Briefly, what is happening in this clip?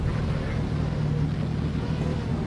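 A heavy engine running with a steady, even low drone.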